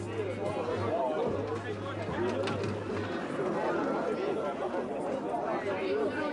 Walhain, Belgique - Local festivity
A local festivity in Perbais. This a cuistax race. This small village is very active in all kind of feasts.
Walhain, Belgium